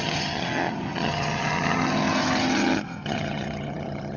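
Cruiser motorcycle engine accelerating hard down a drag strip. The pitch climbs, drops about a second in as it shifts up, climbs again, and drops once more about three seconds in before holding a steadier, slightly quieter note.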